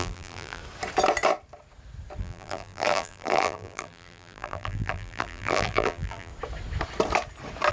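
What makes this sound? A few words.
impact driver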